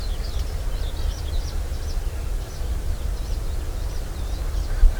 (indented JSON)
{
  "title": "Cliff Ln, Bridlington, UK - grasshopper warbler ... in gannet territory ...",
  "date": "2018-06-27 07:10:00",
  "description": "grasshopper warbler ... in gannet territory ... mics in a SASS ... bird calls ... songs from ... gannet ... kittiwake ... carrion crow ... curlew ... blackcap ... linnet ... whitethroat ... goldfinch ... tree sparrow ... wood pigeon ... herring gull ... some background noise ...",
  "latitude": "54.15",
  "longitude": "-0.17",
  "altitude": "89",
  "timezone": "GMT+1"
}